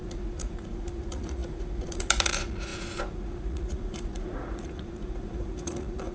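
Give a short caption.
Light metallic clicks and clinks of a small wrench working a screw and nut on the steel carriage-lock parts of a Monroe mechanical calculator.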